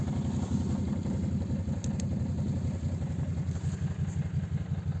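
Quad bike (ATV) engine idling steadily, with a couple of faint clicks about two seconds in.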